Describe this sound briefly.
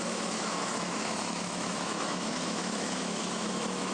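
The small engines of several quarter midget race cars running laps on a dirt oval, a steady engine drone at an even level.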